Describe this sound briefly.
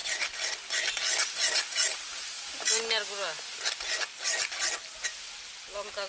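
Sliced onions sizzling loudly in hot oil in an aluminium karahi.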